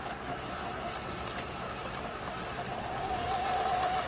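Fast electric radio-controlled racing boats running at speed: a steady motor and propeller whine over a hiss of spray, growing louder about three seconds in.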